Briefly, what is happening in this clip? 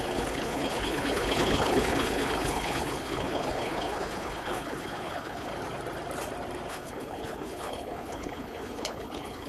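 Caterpillar 3406B inline-six diesel in a 1995 Freightliner FLD 120 idling after a start, its idle settling; the owner calls the engine bad.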